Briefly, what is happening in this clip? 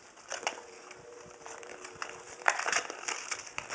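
Ice-skate blades scraping and carving on frozen lake ice, with irregular sharp clacks of hockey sticks on the ice.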